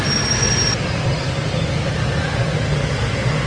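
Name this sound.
traffic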